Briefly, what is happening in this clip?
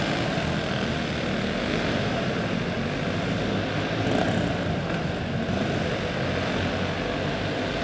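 Several dirt-track racing karts with single-cylinder four-stroke clone engines running at race speed, making a steady, overlapping buzz as the pack laps the track.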